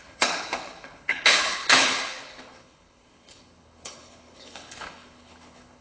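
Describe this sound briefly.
Metal hand tools and engine hardware clinking and rattling in several short bursts of clatter, with quiet gaps between.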